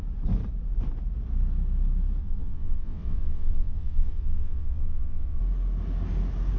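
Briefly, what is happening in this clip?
Vehicle being driven: a steady low rumble of engine and road noise, heard from inside the cabin with the side window down.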